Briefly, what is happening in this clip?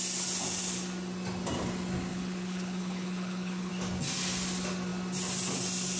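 Haas vertical CNC mill running with its spindle holding a steady hum, coolant spraying in hissing bursts against the enclosure. A couple of sharp clicks come from the cut.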